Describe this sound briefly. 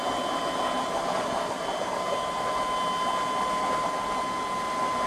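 Aquarium air pump and sponge filters running: a steady hiss with a constant high-pitched whine.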